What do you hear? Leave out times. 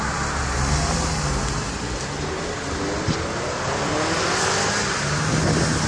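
Sports car engines as cars pull away one after another.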